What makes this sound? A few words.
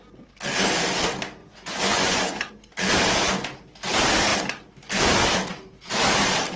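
knitting machine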